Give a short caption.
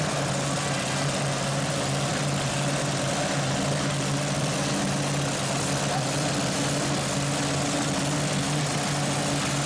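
Loud engine of a pulling truck running steadily at an even pitch, with no revving.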